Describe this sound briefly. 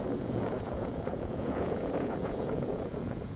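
Helicopter flying overhead.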